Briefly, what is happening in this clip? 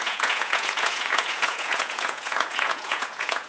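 Audience applauding.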